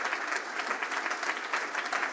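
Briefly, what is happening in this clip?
Audience applauding, a dense, steady run of many hand claps.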